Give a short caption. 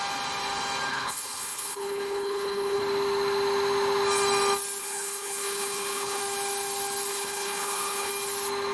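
CNC router spindle whining at a steady pitch while a V-bit carves a design into a wood board, with a loud hiss of cutting. The hiss eases off briefly several times while the whine carries on.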